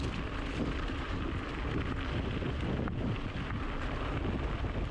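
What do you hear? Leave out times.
Wind buffeting the microphone and mountain bike tyres rolling over a dirt and gravel road while riding downhill. It is a steady noise with a constant low hum running through it.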